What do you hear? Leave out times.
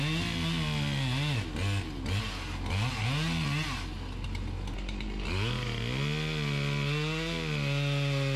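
Two-stroke chainsaw cutting into a tree trunk at its base.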